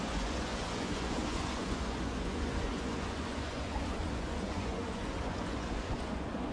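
Fast-flowing river water rushing steadily over and between boulders.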